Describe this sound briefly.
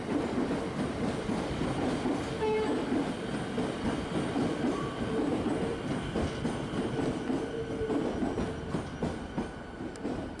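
Melbourne suburban electric multiple-unit train passing slowly at close range, its wheels clicking over rail joints.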